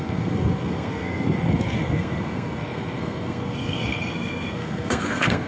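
A steady low background rumble with a faint constant hum, broken near the end by two sharp clicks half a second apart.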